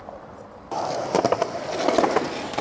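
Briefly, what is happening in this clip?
Skateboard wheels rolling on pavement, broken by sharp clacks of the board popping and landing.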